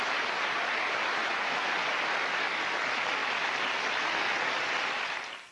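Studio audience applauding steadily, fading out near the end.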